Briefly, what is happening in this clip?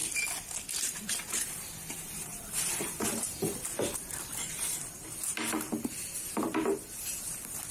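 Butter on a fork rubbed over a flatbread on a metal tray: soft scraping with scattered clinks of the fork and tray.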